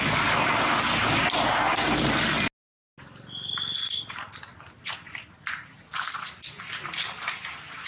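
Steady background hiss at first; after a brief dropout about two and a half seconds in, a string of light crunches and crackles of footsteps on dry leaves and gravel, with one short high whistle-like tone just before they begin.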